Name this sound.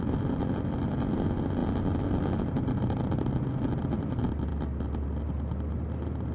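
bus engine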